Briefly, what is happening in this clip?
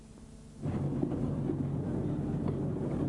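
Steam locomotive running.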